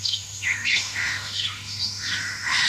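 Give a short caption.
Birds calling.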